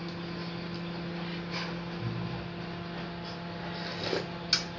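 Steady low electrical hum over a faint hiss, with a few soft clicks, the sharpest near the end.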